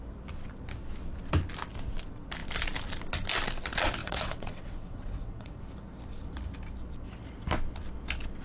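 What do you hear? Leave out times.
Foil baseball card pack wrappers being torn open and crinkled, in two spells of rustling, with a few sharp taps in between.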